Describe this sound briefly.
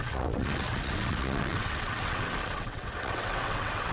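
Wind rushing over the microphone of a skier's action camera at speed, with Line skis sliding and scraping over packed, tracked snow.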